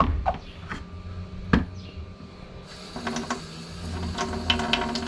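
A knife and fish being handled in a stainless-steel sink: a few separate sharp clicks and knocks, then a steady low hum with more small clicks from about two and a half seconds in.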